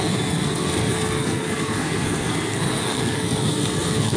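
Sundance Spa hot tub's replacement 240 V air blower running, a steady hum under the churning and bubbling of the water as air is forced up through the tub's holes and jets. The blower is working after replacement, giving a nice flow of air.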